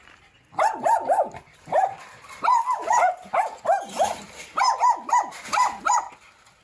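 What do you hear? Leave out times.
Small dogs barking: quick runs of short, high barks with brief pauses between runs.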